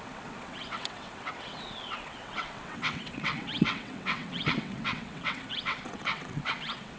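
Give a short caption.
Chukar partridge calling.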